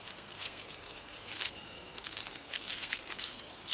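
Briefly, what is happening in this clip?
Tarantula hawk wasp dragging a paralysed baboon spider over gritty, stony soil.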